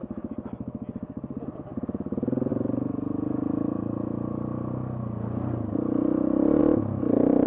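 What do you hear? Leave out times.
Dirt bike engine running at low revs with an even putting beat.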